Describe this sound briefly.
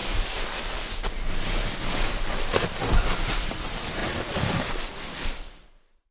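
Nylon down sleeping bag and clothing rustling loudly and continuously as a person climbs into the bag, with scattered sharper crinkles.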